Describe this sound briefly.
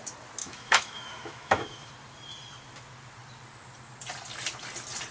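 Water from a plastic gallon jug splashing and gurgling into a plastic tub of water, filling an electrolysis bath.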